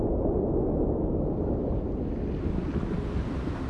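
Ocean ambience: a low, steady rumble of water and wind noise with no distinct events, easing slightly toward the end.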